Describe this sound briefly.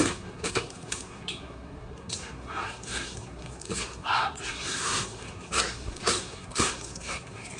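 Wet chewing and biting of gelatinous braised pork-skin rolls, with short sticky smacks and squelches at irregular intervals.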